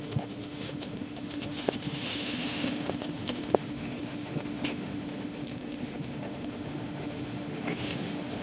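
Twelve-day-old puppies shuffling against each other on a fabric blanket: soft scratching and rustling with small clicks, louder about two seconds in and again near the end, over a faint steady low hum.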